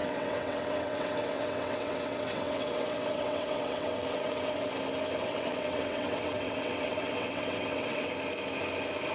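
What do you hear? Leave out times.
JMT WV260 metal-cutting band saw running steadily as its blade cuts through square metal tubing.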